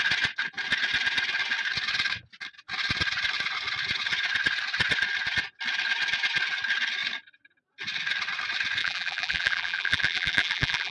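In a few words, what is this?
file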